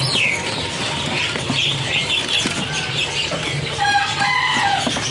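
Many caged songbirds chirping and whistling together, with some wing fluttering, over a low steady hum. A longer, lower falling call stands out about three and a half seconds in.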